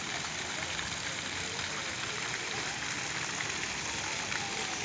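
Water from a large tiered fountain's jets splashing and falling into its basin, a steady hiss of spray.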